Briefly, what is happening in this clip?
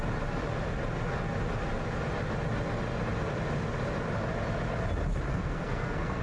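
R160B Siemens subway car running through a tunnel, heard from inside the car: a loud, steady rumble of wheels on rail with rushing noise, and a faint whine that slowly shifts in pitch.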